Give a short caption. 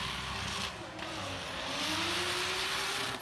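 Drag-racing vehicles accelerating hard down the strip, their engines climbing in pitch and dropping back at each upshift, over a steady low rumble. Several passes are heard, one after another.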